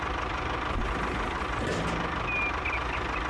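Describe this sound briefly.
Tractor engine sound idling steadily, with a few short high beeps over it.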